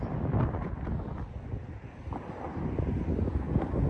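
Wind buffeting the microphone over road traffic, with a car driving close past near the end.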